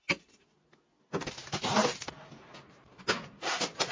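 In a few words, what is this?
cabinet door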